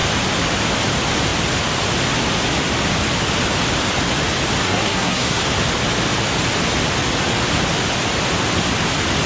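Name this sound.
waterfall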